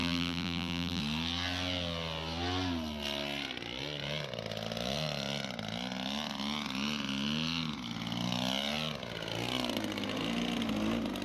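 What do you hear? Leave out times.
Engine and propeller of a radio-controlled 3D aerobatic plane, revving up and down with the throttle through low manoeuvres. The pitch rises and falls repeatedly.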